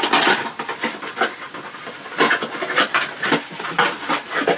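Cardboard box and tissue-paper packing being handled: rustling and crinkling with a string of sharp snaps and taps, the loudest about two and a half seconds in.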